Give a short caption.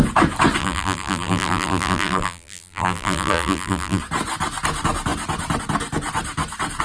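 An eraser scrubbing quickly back and forth over the coated surface of a scratch-reveal activity page, rubbing off the coating. The rapid rubbing strokes come in stretches broken by a few brief silences.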